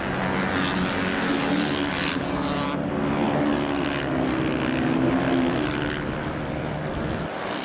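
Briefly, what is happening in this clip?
Several dirt-bike engines revving hard, the pitch rising and falling as the throttles open and close.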